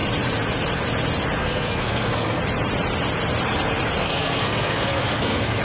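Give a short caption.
Steady road traffic noise in queued traffic at a junction: nearby vehicle engines idling and running, with a low engine hum underneath.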